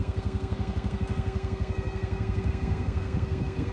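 2015 Honda Rubicon ATV's single-cylinder engine running steadily at low speed, an even putter of about ten beats a second.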